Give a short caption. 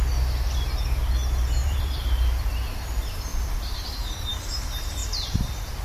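Small birds chirping and singing.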